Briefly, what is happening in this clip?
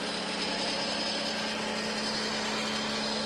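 Wood chipper running at full speed, grinding through branches and blowing chips out of its discharge chute into the chip truck's box.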